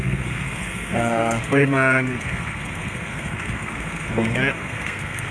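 Steady rain falling, an even hiss that holds without change.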